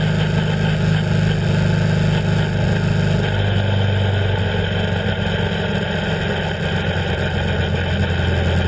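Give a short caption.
BMW R 1150 GS's air/oil-cooled flat-twin boxer engine running while the motorcycle rides along the road, with wind and road noise.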